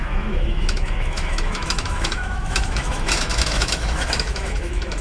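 Shopping cart rattling as it is pushed, a rapid, irregular clatter of small clicks over a low steady hum.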